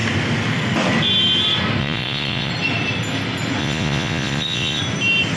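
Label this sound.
traffic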